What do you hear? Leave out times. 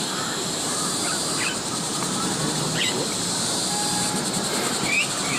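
Rural outdoor ambience.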